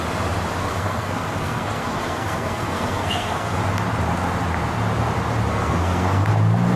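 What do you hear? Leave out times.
Cars driving past.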